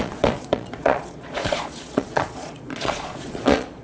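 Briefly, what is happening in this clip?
Kitchen work at a mixing bowl on a counter: about a dozen irregular sharp knocks and clatters of hands and utensils against the bowl and countertop.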